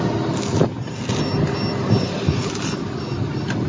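A vehicle engine running steadily, with a few sharp knocks and a short run of high beeps about one and a half seconds in.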